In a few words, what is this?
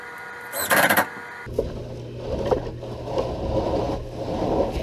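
cordless drill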